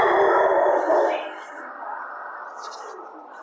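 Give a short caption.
A dog barking in four loud bursts, with echo trailing after each in a kennel run.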